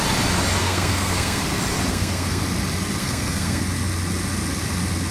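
Cabin drone of a CASA twin-turboprop's engines and propellers on landing approach: a steady low hum under even airflow noise.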